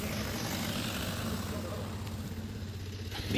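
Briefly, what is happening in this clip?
A motorcycle engine running steadily while riding, a low even hum.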